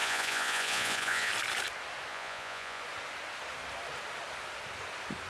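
Beer pouring from bottles into a steel basin: a loud, splashing rush of liquid that cuts off abruptly about one and a half seconds in. A faint, steady hiss of background follows.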